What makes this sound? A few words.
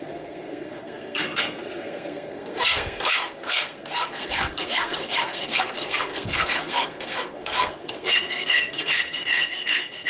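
file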